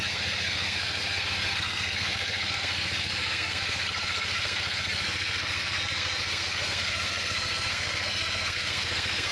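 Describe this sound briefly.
Large band sawmill running steadily: a constant low machine hum from its drive, with a steady higher hiss from the band blade.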